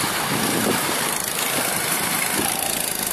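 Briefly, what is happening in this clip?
Go-kart engines running as karts pass along the track close by.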